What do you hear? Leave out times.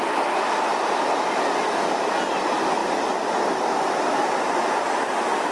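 Surf breaking on a sandy beach: a steady, loud rush of waves and foam.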